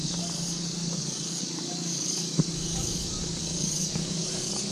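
Steady high-pitched insect chorus in tropical garden trees, over a steady low hum, with a single sharp tick a little before the middle.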